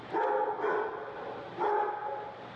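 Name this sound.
dog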